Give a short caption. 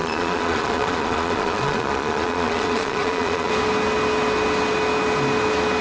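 Steady electrical hum with a fixed tone from a running diode laser hair-removal machine and its cooling system.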